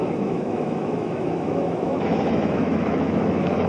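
Steady outdoor background rumble and hiss with no distinct events, getting a little brighter about two seconds in.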